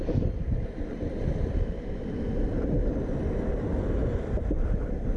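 Wind buffeting the microphone of a moving body-worn action camera: a loud, steady low rumble.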